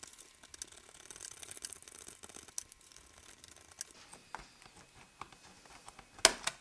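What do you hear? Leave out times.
P-38 can opener being worked around the rim of a steel ration tin: faint, irregular small clicks and metal scrapes as the blade cuts the lid.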